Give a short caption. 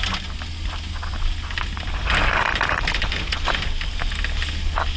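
Four-wheel-drive vehicle on mud tires driving a rutted dirt trail, heard from inside the cab: a steady low engine and drivetrain rumble.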